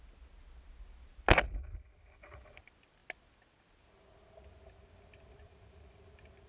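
Underwater speargun firing: one loud, sharp shot about a second in, with a short ringing decay. A few faint clicks follow, and a faint steady low hum runs through the last few seconds.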